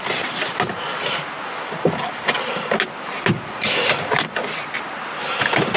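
About seven sharp clicks and snaps, irregularly spaced, from the Silverado's column-shift gear selector being handled after it has popped apart: a loose, newly fitted aftermarket selector being worked back into place.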